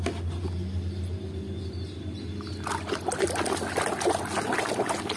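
A hand sloshing and splashing in a plastic basin of muddy water, washing a toy; the splashing starts about halfway through, over a low steady hum.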